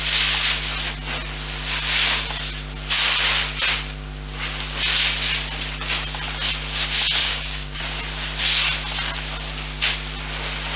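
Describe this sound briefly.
Irregular rustling and swishing of nylon sleeping-bag fabric and plastic bags as a down sleeping bag is stuffed into a compression sack.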